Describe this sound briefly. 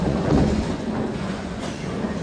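Bowling alley: bowling balls rolling down the lanes and pins being knocked down, with several sharp knocks and crashes.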